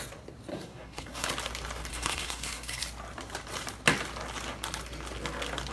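Crinkling of a snack bag as a hand rummages inside it, with small crackles throughout and one sharper tap about three and a half seconds in.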